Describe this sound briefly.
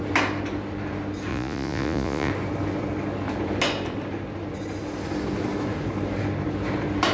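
Semi-automatic masking tape slicer running: its 1 hp single-phase motor spins the tape log on the chuck with a steady hum.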